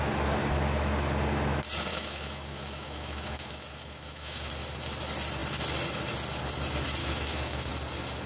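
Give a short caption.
Arc welding.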